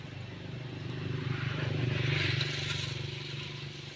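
A motorbike passing by unseen, its engine hum growing louder to a peak about halfway through and then fading away.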